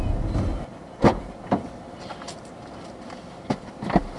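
Car cabin: driving road rumble that stops abruptly within the first second, then a handful of sharp clicks and knocks inside the parked car.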